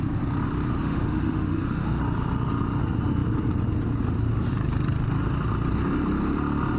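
Suzuki DR-Z400 dual-sport motorcycle's single-cylinder four-stroke engine running steadily while riding a dirt trail, heard from the bike, with a rush of wind and trail noise over it.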